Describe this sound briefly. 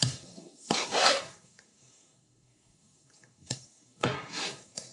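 Scattered knocks and scrapes of a stainless steel bench scraper cutting through bread dough against a plastic cutting board, with clinks from a stainless steel mixing bowl on a kitchen scale.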